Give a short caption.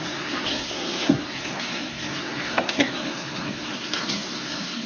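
Water running steadily from a kitchen faucet into the sink, with a few short, sharp splashes or knocks along the way.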